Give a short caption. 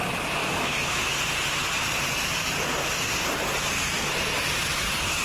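Water jet from an 8 gpm pressure washer's spray wand hissing steadily as it is sprayed onto vinyl house siding.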